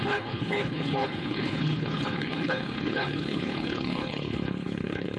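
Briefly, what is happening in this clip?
A line of cars, motorcycles and a bus driving past with engines running and a steady traffic rumble.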